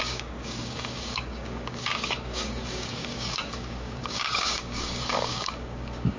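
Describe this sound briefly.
Damaged Canon camera lens mechanism clicking and crunching as its barrel is turned by hand.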